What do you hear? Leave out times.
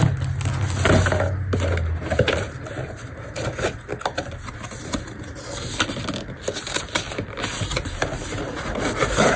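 Cardboard blind box being torn and prised open by hand.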